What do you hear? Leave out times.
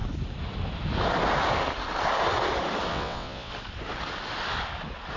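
Wind buffeting the microphone of a downhill skier's camera, a heavy rumble.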